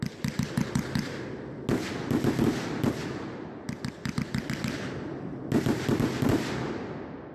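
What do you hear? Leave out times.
A 309-shot consumer firework cake firing volley after volley of aerial shots. Each volley is a rapid string of several sharp bangs.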